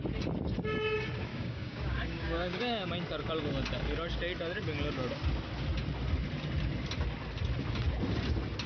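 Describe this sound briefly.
Motor vehicle on the move, with a steady low engine and road rumble.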